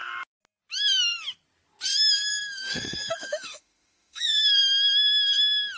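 A kitten meowing in three high, drawn-out cries, each rising and falling in pitch. The first is short and the next two last over a second. A few short squeaks follow near the end.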